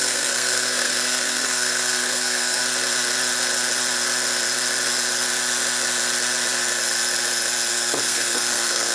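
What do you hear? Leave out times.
Small .15 nitro glow engine of an RC monster truck running steadily at an even pitch, already in tune on its first run.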